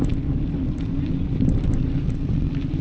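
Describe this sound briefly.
Wind buffeting the microphone of an action camera on a moving bicycle: a steady loud rumble, with frequent small clicks and rattles.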